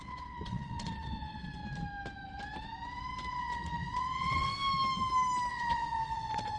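Fire apparatus siren on a slow wail, heard from inside a car: the pitch falls gradually for about three seconds, rises again, then falls slowly once more.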